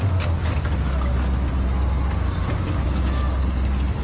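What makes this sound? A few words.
engine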